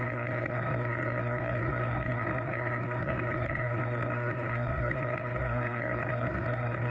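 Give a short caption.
Aquarium tank's pump and aeration machinery humming steadily: a constant, unchanging drone with a deep hum and several fixed higher tones.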